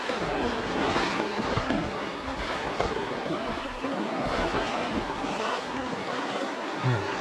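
Steady rush of falling water from a waterfall, an even, unbroken noise.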